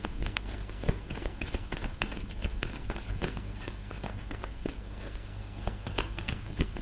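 A deck of oracle cards being shuffled by hand: a continual, uneven patter of quick soft card clicks and slaps.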